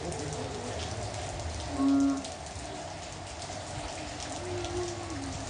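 Steady rain falling on a road and yard, a constant hiss of raindrops. About two seconds in, one short pitched call sounds briefly over it, the loudest moment.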